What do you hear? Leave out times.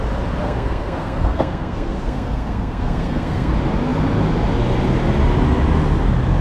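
City street traffic: cars and other vehicles going by, with a steady low rumble.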